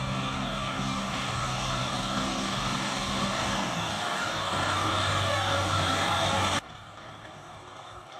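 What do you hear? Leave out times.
Kubota M6040SU tractor's diesel engine running as it plows.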